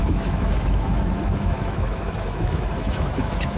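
Fishing boat's engine running steadily with a low hum, wind buffeting the microphone over it, and a couple of faint clicks near the end.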